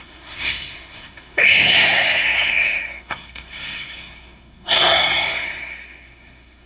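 A man sighing heavily twice: two long exhalations, each starting suddenly and trailing off, a few seconds apart.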